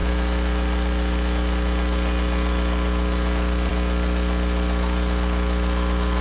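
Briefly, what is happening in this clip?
Steady electrical mains hum: a low hum with a ladder of higher overtones, unchanging throughout, with no other sound.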